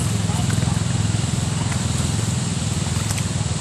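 A steady low hum with a fast, even pulse, like a small motor running, under a steady outdoor hiss.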